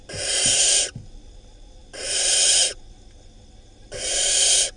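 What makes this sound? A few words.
barn owl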